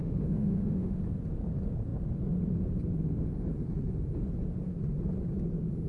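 Steady low rumble from an erupting volcanic vent with lava fountaining, mixed with wind buffeting the microphone.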